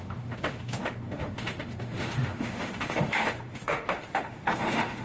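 Handling noise of mounting brackets and hardware being rummaged through: irregular clicks, clinks and rustles, busier in the second half, with two sharp knocks a little past halfway.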